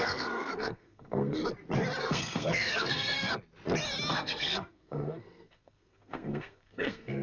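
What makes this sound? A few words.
pig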